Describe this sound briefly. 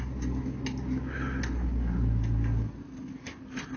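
Lock pick and wire tension tool working inside the nine-pin cross-keyway cylinder of a Kirov cross garage lock during picking: scattered faint metallic clicks and scratches.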